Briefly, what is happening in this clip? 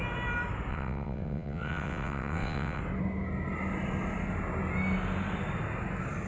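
A few short, scattered cat meows from domestic cats over a steady low background hum.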